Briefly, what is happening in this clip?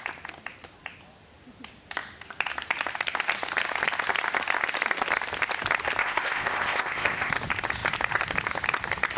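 Audience applauding, a dense patter of many hands clapping.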